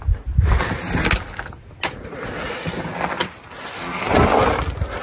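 Footsteps crunching on rocky, gravelly ground, with scattered knocks and rubbing from handling a camera pole. A single sharp click comes about one and a half seconds in, and the crunching grows louder near the end.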